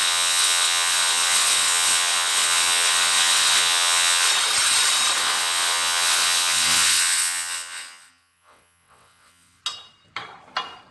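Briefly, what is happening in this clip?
Miter saw with a TCT (tungsten-carbide-tipped) metal-cutting blade cutting through steel: a loud, steady, high-pitched grinding screech with a constant whine.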